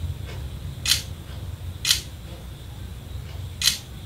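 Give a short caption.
Smartphone camera shutter sound from a OnePlus 8 Pro, three short clicks as photos are taken.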